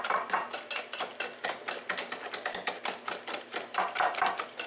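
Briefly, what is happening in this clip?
Wire whisk clicking rapidly and evenly against a glass mixing bowl as it beats and mashes cooked squash.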